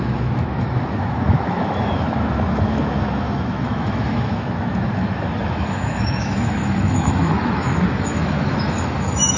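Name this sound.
traffic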